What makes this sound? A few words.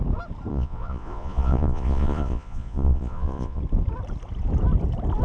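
goose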